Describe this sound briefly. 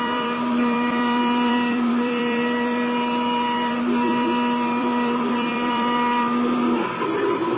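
CNC lathe boring the inside of a metal cylinder with a boring bar.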